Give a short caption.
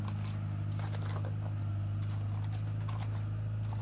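Diesel engine of an Ajax self-loading concrete mixer running steadily with a deep hum, with irregular knocks and clatter over it.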